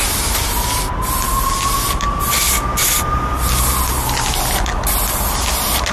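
Aerosol spray-paint can hissing in repeated short and long bursts, with small clicks between them. Under it a thin tone rises slowly for about four seconds, then slides back down.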